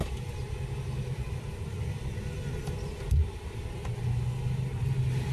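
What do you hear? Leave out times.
A steady low mechanical-sounding hum.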